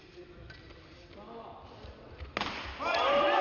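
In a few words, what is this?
voices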